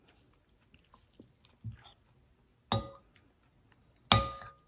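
Metal spoon clinking twice against a ceramic bowl, about a second and a half apart, each clink ringing briefly, with softer knocks and scrapes of the spoon in the food before them.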